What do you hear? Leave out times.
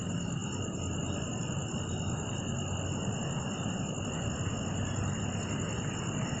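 Crickets trilling steadily in a night-time chorus, a continuous high-pitched ringing at a couple of fixed pitches.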